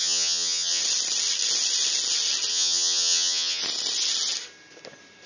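Parkside PIFDS 120 B2 flux-core wire welder's arc running a fillet bead: a steady, crackling hiss that cuts off sharply about four and a half seconds in.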